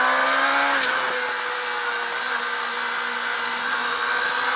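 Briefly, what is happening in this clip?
Sport motorcycle engine heard from on board under hard acceleration.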